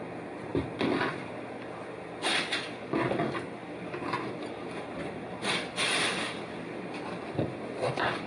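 Kitchen knife peeling and cutting an eggplant on a plastic cutting board: irregular short scrapes and taps, a few seconds apart.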